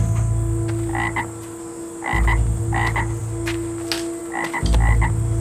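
Frogs croaking at night, short calls mostly in pairs, several times, over a deep droning rumble that swells again about every two and a half seconds.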